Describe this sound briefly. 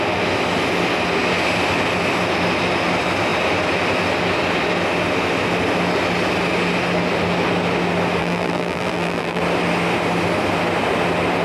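Boeing 737-800's CFM56 turbofan engines running at taxi power as the airliner moves off after pushback, a steady jet engine noise.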